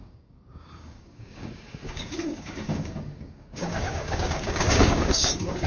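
Young racing pigeons cooing in a wooden loft, with a louder rustling noise from about four seconds in.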